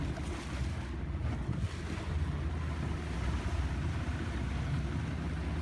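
Motorboat engine running steadily under way, with water rushing past the hull and wind buffeting the microphone.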